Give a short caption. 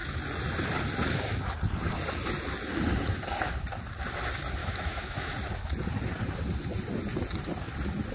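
Wind rushing over the microphone while skiing downhill, with the hiss and scrape of skis sliding on groomed snow; the rush swells and eases unevenly.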